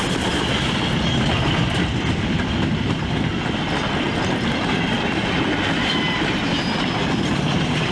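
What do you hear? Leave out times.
Steam-hauled train running along the track, with a steady heavy rumble and wheels clicking over the rails.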